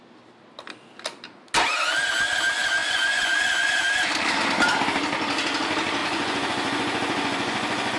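A few clicks, then the small engine of a homemade articulated garden tractor starts with a sudden loud burst just under one and a half seconds in. A steady high whine lasts about two seconds, then the engine settles into a steady run while turning the belt-driven hydraulic pump.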